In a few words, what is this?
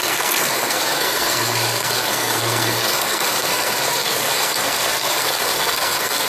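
frying pan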